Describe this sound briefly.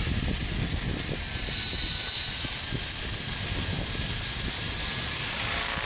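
Hurricane 500 radio-controlled helicopter flying overhead: a steady high-pitched whine with a fainter lower tone, wavering and sweeping in pitch as it manoeuvres.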